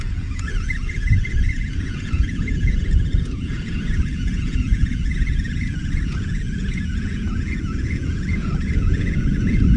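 Wind buffeting the microphone and water lapping at a small boat's hull, a steady low rumble, with a faint rapid high warbling running over it.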